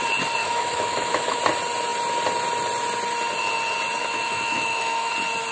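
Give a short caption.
Electric hand mixer running at a steady speed, its beaters creaming butter and sugar in a plastic bowl, with an even motor whine.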